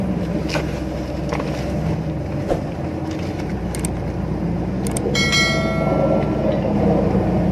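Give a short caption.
4x4 pickup engine revving up and down repeatedly as it labours through deep mud ruts, heard from inside a following vehicle's cab, with scattered knocks and rattles from the rough ride.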